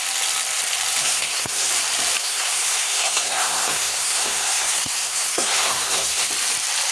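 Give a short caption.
Boiled raw mango pieces sizzling steadily in hot oil in a large metal pot, with a metal spatula stirring and scraping through them.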